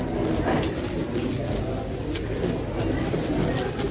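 A plastic 7x7 speed cube being turned by hand, its layers giving scattered light clicks, over a steady low background murmur.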